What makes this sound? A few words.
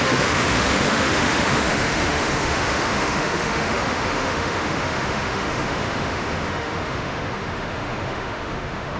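stream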